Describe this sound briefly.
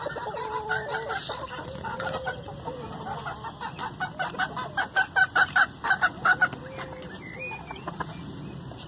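Domestic hens clucking and murmuring as they peck at hamburger buns.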